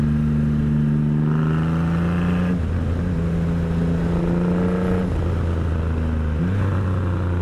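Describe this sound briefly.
Motorcycle engine running under way. Its pitch climbs under acceleration and drops sharply at each gear change, between stretches of steady cruising.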